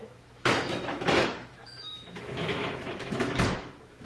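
A French-door refrigerator's pull-out freezer drawer: clunks and rattles as it is rummaged, then the drawer slides shut and closes with a thump near the end.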